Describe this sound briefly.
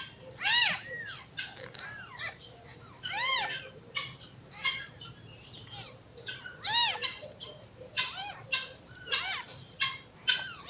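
Newborn kittens mewing over and over in short, high, arching cries while they suckle at a nursing dog.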